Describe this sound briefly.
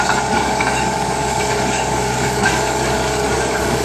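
Backhoe loader's diesel engine running steadily as the machine pushes soil and cut brush with its front bucket, with a few short knocks along the way.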